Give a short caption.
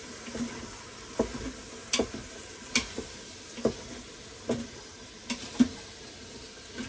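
A utensil stirring chicken and onions sautéing in an Instant Pot's metal inner pot: irregular scrapes and clicks against the pot over a faint sizzle.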